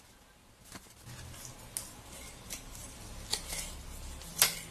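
Small cardboard box and paper booklet being handled: faint sliding, rustling and light taps as the inner tray comes out of its sleeve, with a sharper click about four and a half seconds in.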